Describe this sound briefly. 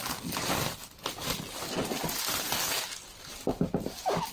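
Plastic shrink wrap crinkling and tearing as it is slit with a box cutter and peeled off a cardboard box.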